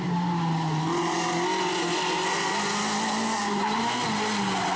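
Renault Twingo rally car's engine held at high, steady revs, stepping up slightly about halfway, with tyres squealing as it slides through a tight hairpin.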